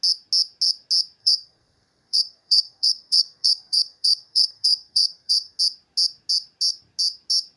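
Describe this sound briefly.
Cricket chirping.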